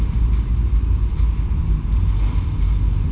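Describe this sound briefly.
Passenger ferry under way, heard from its open stern deck: a steady low rumble of the vessel's engines mixed with wind on the microphone and the wash of the churning wake.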